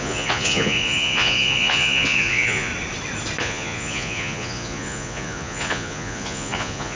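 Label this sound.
capuchin monkey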